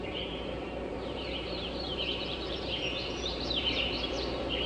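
Birds chirping: a busy tangle of short, quick, falling calls that starts about a second in, over a steady background hiss and a low hum.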